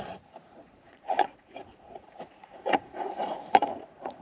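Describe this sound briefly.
Hand-operated rebar bender bending number 3 rebar into a small stirrup: irregular metal clanks, clinks and scraping of steel bar against the bender.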